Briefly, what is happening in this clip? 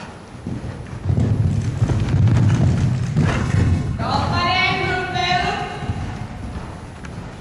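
Horse cantering on the sand footing of an indoor riding arena.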